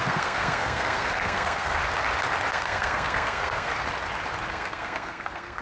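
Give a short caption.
Crowd applauding.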